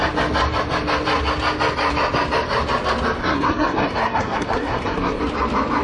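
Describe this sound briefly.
Sound decoder of a model Gr 741 steam locomotive playing a quick, even beat of steam chuffs through its small speaker, over a steady hum.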